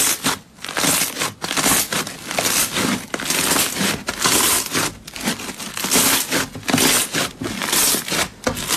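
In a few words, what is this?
slime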